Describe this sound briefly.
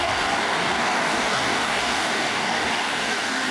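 PKP Intercity electric locomotive and its passenger coaches rolling slowly in along the station platform.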